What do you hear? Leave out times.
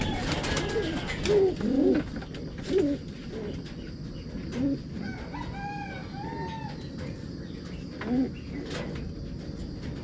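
Racing pigeons cooing in a loft, with many short low coos overlapping. Wing flaps and sharp knocks come through as birds are caught and handled.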